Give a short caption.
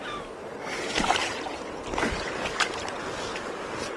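Steady, faint rush of a fast braided river flowing over gravel.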